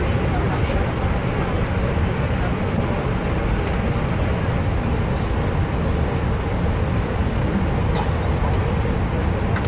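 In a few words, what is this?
aircraft cabin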